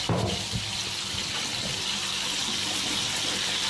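Meat patties frying in a pan with a steady sizzle. Two short knocks come early, the first about a third of a second in.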